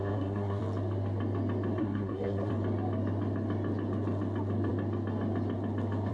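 Fun 2 Learn boat kiddie ride's electric drive motor and rocking mechanism running mid-ride: a steady low hum with a fast, even mechanical rattle.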